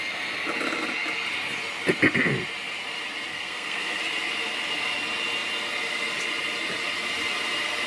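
Electric hand mixer running steadily, its beaters creaming butter in a stainless steel bowl, with a brief clatter about two seconds in.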